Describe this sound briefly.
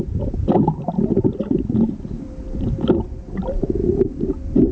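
Humpback whale calls heard underwater: several short, low grunts and moans, some in quick runs of three or four pulses, over a steady low rush of water.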